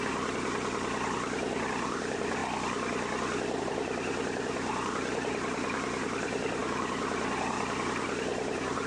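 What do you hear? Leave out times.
Boat engine running steadily with a hum of low tones under the rushing hiss of churned water in the wake.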